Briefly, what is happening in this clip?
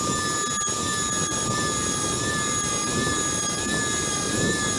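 Cheap electric router with its bit milling a slot into a cast-iron brake disc: a steady high whine over a rough cutting noise.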